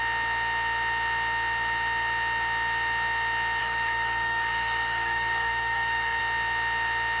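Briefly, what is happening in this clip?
Homemade pulse motor running steadily on 12 volts, its pulsed drive coils giving off a continuous high-pitched electrical whine made of several pure tones, with a low hum under it.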